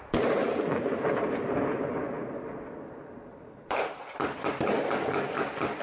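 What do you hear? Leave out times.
Firecracker bangs: a sharp bang.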